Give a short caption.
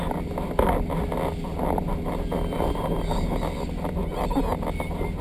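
Motorboat engine running steadily at speed, with wind and water rush over it and scattered knocks and thumps.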